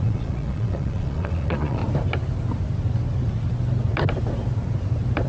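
Scattered faint clicks and ticks from an air rifle and its scope being handled while aiming, one a little louder just past the middle, over a steady low hum.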